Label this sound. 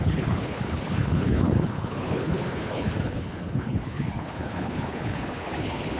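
ocean waves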